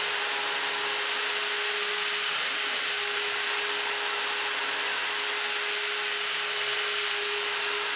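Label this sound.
CNC router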